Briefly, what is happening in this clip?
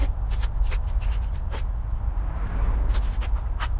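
Irregular clicks, taps and rustling of hands working on a motorcycle's fuel tank and front fittings, over a steady low rumble.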